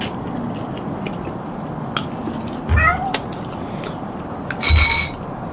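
A cat meowing twice: a short call about two and a half seconds in, then a louder, harsher one about four and a half seconds in. A few light clicks are heard between them.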